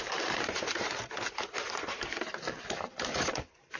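Brown wrapping paper crinkling and rustling as it is unfolded by hand, a dense run of crackles that stops shortly before the end.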